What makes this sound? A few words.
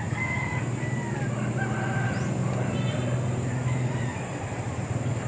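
rooster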